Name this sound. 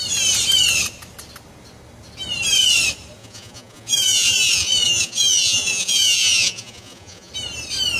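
blue jay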